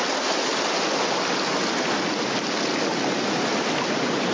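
Sea surf breaking and washing over coastal rocks: a steady rushing noise of churning water.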